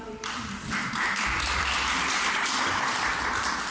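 Audience applauding in a hall, a short burst of clapping that swells about a second in and eases off near the end.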